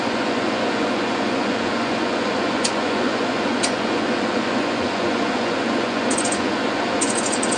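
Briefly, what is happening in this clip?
Tektronix DPO7254 oscilloscope booting up: its cooling fans run with a steady whir.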